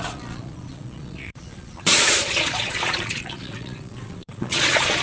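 Water poured from a bucket into a large aluminium pot, a loud splashing rush starting about two seconds in, breaking off suddenly and starting again near the end.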